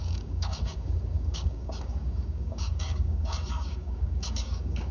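Felt-tip marker writing on paper: clusters of short scratchy strokes as letters are drawn, with brief pauses between them.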